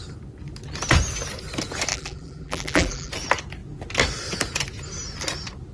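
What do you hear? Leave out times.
Handling noise: a handful of sharp, irregular clicks and knocks with brief rustling as a hand handles a plastic VHS tape case and the handheld camera.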